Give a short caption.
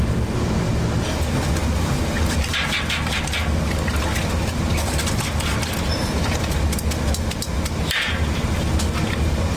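Steady low kitchen rumble, with a few short clinks and splashes as metal mesh strainers of rice are dipped into and lifted from a stainless pot of pork broth.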